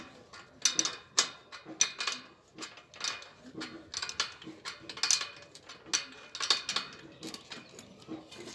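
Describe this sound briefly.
Metal clinking and tapping from tools on a bicycle's rear hub and axle parts during a freewheel and hub job.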